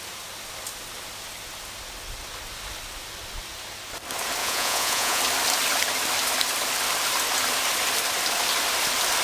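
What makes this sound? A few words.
wind in leaves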